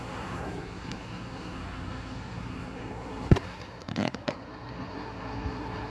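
Steady low hum and hiss of background noise. About three and a half seconds in there is one sharp click, followed within the next second by a few short knocks or rustles.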